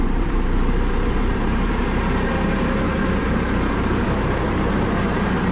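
Dynapac CC522 tandem asphalt roller's diesel engine running steadily with a low hum as the roller drives over fresh asphalt.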